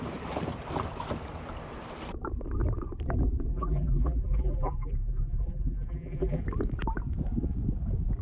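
Water and wind noise from a canoe paddled on a river, with a splash just after the start. About two and a half seconds in, the sound turns suddenly muffled as the microphone goes underwater: a low rumble of moving water with small clicks and bubble pops.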